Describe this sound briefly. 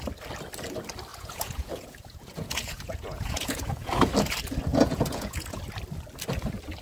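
Irregular knocks and splashes as a wire-mesh fish trap is hauled out of the sea over the side of a small boat, with wind rumbling on the microphone.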